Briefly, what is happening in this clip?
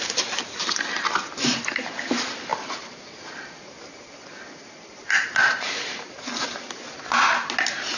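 Rustling of card envelopes being handled.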